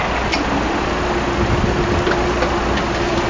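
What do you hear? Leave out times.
Level crossing barriers being raised: a steady hum from the barrier machines, with a few sharp clicks, over road traffic noise.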